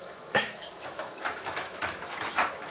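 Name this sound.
cat scratching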